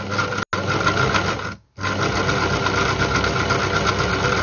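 Sewing machine running steadily: a motor hum under the rapid clatter of the mechanism as the eccentric drives the feed dog. The sound cuts out briefly twice in the first two seconds.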